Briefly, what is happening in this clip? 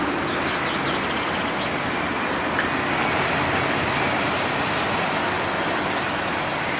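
Road traffic passing close by.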